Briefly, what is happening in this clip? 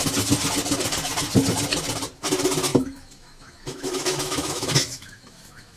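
Hacksaw sawing through a water pipe in quick back-and-forth strokes. It stops and restarts a few times.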